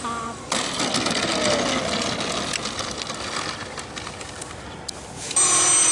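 Flight-field audio of homemade foam RC planes: a sharp knock about a second in, then wind noise with a faint motor whine. Near the end a louder RC plane motor and propeller whine comes in, rising in pitch.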